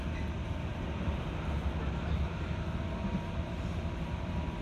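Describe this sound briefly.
Running noise of a 211 series electric train heard from inside the carriage: a steady rumble of wheels on the rails, with a low hum and a few faint tones that drift slightly in pitch.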